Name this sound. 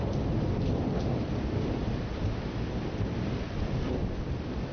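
thunderstorm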